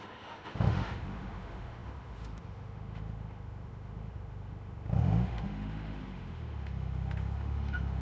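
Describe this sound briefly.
A car door shuts.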